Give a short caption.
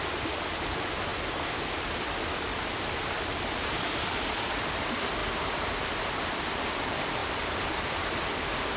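A small mountain creek cascading over boulders in a little waterfall: a steady, even rush of water that never lets up.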